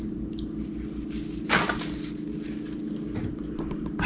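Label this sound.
handling noise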